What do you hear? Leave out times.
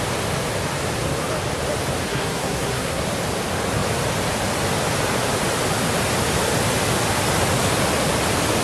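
Yellowstone River whitewater rushing over rapids and falls: a steady, even wash of water noise that holds at one level throughout.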